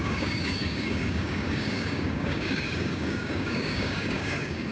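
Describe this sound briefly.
Freight train of covered hoppers and tank cars rolling past at track side: a steady rumble of wheels on rail, with thin high-pitched wheel squeals now and then.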